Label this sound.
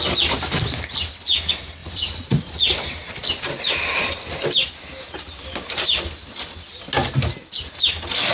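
bird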